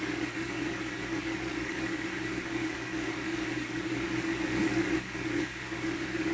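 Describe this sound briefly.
Steady machine drone.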